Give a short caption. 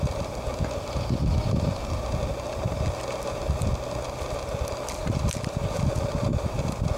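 Low, gusty wind rumble buffeting the microphone, over a faint steady hum.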